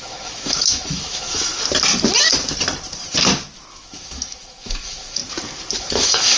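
A Welsh Sheepdog and a cat play-fighting on a carpet: a handful of short, sudden scuffling noises, the loudest a little under three and a half seconds in.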